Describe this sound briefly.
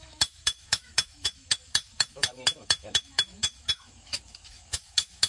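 Hand hammer striking a red-hot golok blade on an anvil, forging it.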